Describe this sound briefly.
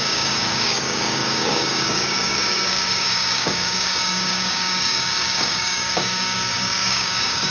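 DeWalt DCD771 cordless drill spinning a wire wheel brush on a battery cable terminal, cleaning the metal. A few knocks come first.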